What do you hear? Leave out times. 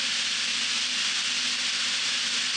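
HO scale model freight train running on a K'NEX spiral helix: a steady rushing hiss of its many metal wheelsets rolling on nickel-silver track, with a steady low hum underneath.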